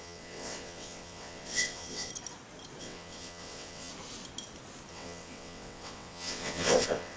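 Glass jar clinking and knocking: one light clink about two seconds in, then a cluster of sharper glassy clinks around seven seconds in.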